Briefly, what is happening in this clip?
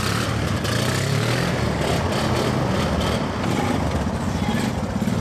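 ATV (quad bike) engines running.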